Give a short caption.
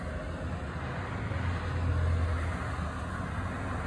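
Road traffic: vehicles passing on the street.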